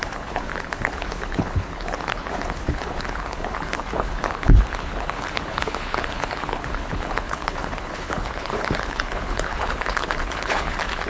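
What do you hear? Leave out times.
Light rain pattering, with many small drop ticks over a steady wash.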